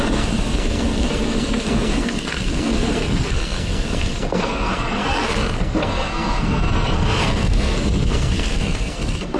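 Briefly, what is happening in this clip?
Electric mountain bike ridden over rough trail: a steady rumble of tyres and wind with many short rattles and knocks from the bike.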